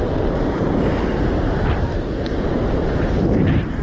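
Wind buffeting the microphone in a steady low rumble, over small surf washing onto the beach.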